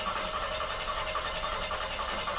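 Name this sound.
car starter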